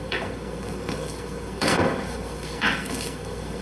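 Two knocks about a second apart, the first the louder, over quiet room tone, as focaccia dough and kitchen tools are handled on a stainless steel worktable.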